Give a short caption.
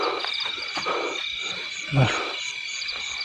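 A night chorus of frogs croaking and insects calling in steady, rapid pulses, with leaves and brush rustling as someone pushes through vegetation.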